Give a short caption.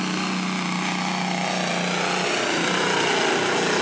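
Pro stock semi's turbocharged diesel engine at full throttle pulling a weight-transfer sled down the track.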